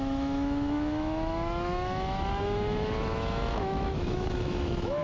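BMW M1000RR inline-four with titanium Akrapovic headers and SC Project slip-on exhaust accelerating hard, its note climbing steadily for about three and a half seconds, dropping suddenly at an upshift, then easing off. Near the end the revs jump sharply and fall back. Heavy wind rumble on the helmet microphone throughout.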